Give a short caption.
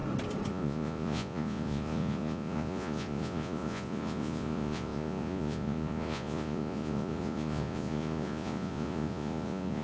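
Rally car's engine running hard, heard inside the cabin, with a steady high whine above it. Sharp ticks scattered throughout as gravel strikes the car on the loose dirt road.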